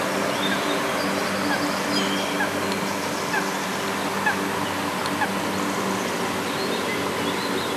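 A bird repeating a short falling call about once a second, with fainter bird calls higher up, over a steady low hum.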